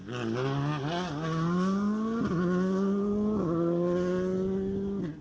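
Rally car's engine accelerating hard away, its pitch climbing through each gear with two upshifts about two and a half and three and a half seconds in, then cutting off sharply near the end.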